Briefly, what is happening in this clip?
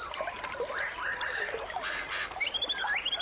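A mix of small songbirds singing: rapid trills, chirps and short whistled phrases, one after another, over a steady rush of running water.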